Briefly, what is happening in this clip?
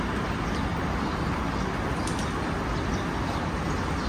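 Steady, loud outdoor rumble and hiss with no let-up, heaviest in the low end.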